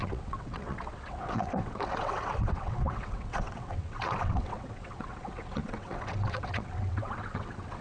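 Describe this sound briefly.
Small outrigger fishing boat on open water, with rumbling wind on the microphone and irregular knocks and rustles as a fisherman hauls and works a handline by hand.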